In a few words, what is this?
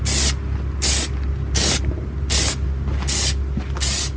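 spray can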